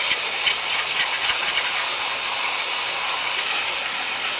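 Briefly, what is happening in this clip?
WORX Hydroshot 40-volt cordless pressure washer spraying a narrow jet of water onto greasy metal machinery.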